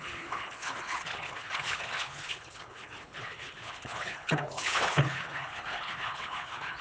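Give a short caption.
Water running from a tap and splashing over hands as they are rinsed, with scattered small knocks and clicks.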